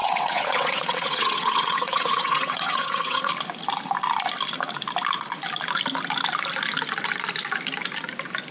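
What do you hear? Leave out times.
Coconut milk wrung by hand from wet grated coconut, trickling and dripping into a drinking glass.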